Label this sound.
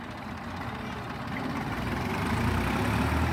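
tractor engine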